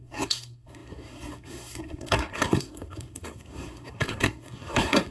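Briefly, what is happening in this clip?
Box cutter slitting the packing tape on a cardboard box and the box flap being pried open: a string of short, sharp, scratchy rips.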